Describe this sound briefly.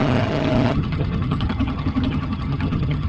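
Small 3.5 hp outboard motor running steadily at low speed while pushing the sailboat.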